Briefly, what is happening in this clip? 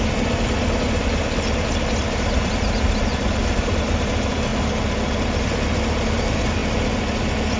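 A vehicle engine idling with a steady hum, over an uneven low rumble.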